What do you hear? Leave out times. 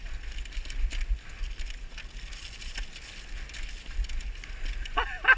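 Mountain bike descending a dirt trail at speed: tyres rolling over the dirt with a few sharp knocks and rattles from the bike, under a steady low wind rumble on the microphone.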